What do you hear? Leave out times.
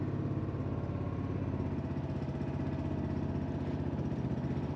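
A small open fishing boat's motor running steadily.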